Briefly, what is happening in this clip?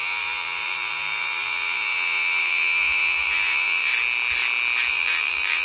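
Dremel rotary tool on a low speed setting running with a steady whine while its sanding drum grinds down the plastic clicking bumps on a puzzle piece, with short repeated scraping bursts as the piece touches the drum.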